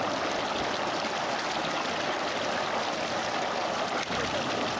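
Plaster mixer running with a steady, even rushing hiss while gypsum plaster is tipped in slowly.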